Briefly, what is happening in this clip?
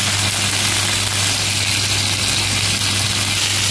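Tulingan (bullet tuna) steaks sizzling steadily as they fry in hot oil in a pan.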